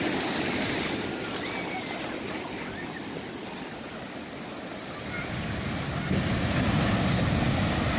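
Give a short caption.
Big surf breaking over black lava rocks, the rushing wash of foam swelling and ebbing as each wave crashes in and drains back between the rocks.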